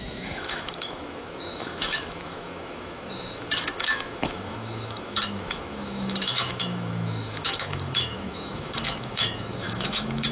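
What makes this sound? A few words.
hand tools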